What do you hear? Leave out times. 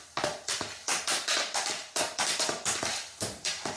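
Hockey stick blade and pucks clacking on a hard floor as shots are taken.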